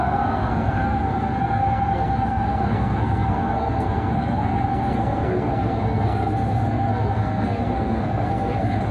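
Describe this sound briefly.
Inside a Metro C Line light-rail car running at speed: a steady rolling rumble of the wheels on the track.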